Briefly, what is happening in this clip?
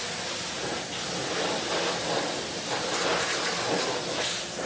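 Car-wash high-pressure rinse wand spraying a jet of water against a pickup's door panel and wheel well: a steady hiss with spatter, swelling and easing a little as the jet moves.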